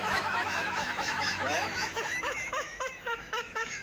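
Two men laughing hard in a fast run of short laughs that tails off near the end.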